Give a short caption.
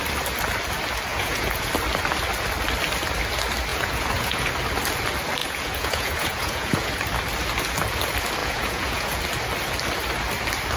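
Rain falling steadily as a dense, even hiss of drops.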